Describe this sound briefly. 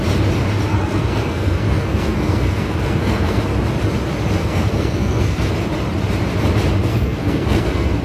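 Passenger train running steadily over a steel truss railway bridge, heard from a coach window: a continuous rumble and rattle of wheels on the rails, with many faint irregular clicks.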